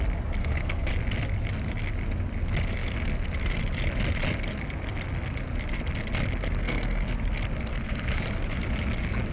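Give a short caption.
Steady wind and road rumble on a bicycle-mounted camera while riding beside queued traffic, with car noise and many small clicks and rattles throughout.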